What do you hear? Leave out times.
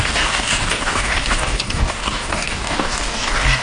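Mountain bike riding down a rocky trail: tyres crunching over stones, with frequent irregular clicks and knocks from the bike, and wind rumbling on the microphone.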